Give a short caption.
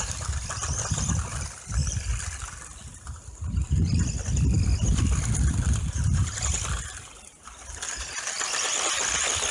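Electric RC buggy running laps on a dirt track, its motor and gears whirring faintly as it moves nearer and farther.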